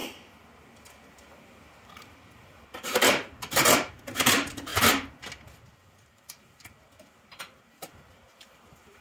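Hand work in a car's engine bay: sharp clicks at the start, then a burst of four loud rattling, scraping noises of plastic and metal parts being handled and fitted, followed by a few light ticks.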